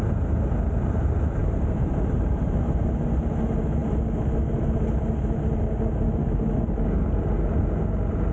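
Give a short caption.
TVS Apache RR 310's single-cylinder engine running while riding, its pitch drifting up and down as the revs change, over a steady rush of noise.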